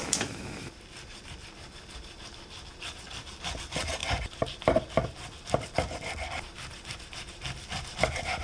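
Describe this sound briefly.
Knife sawing back and forth through food on a wooden cutting board.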